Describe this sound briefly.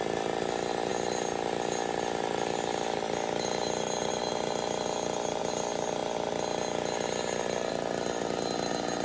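Ported Poulan 245A two-stroke chainsaw idling steadily.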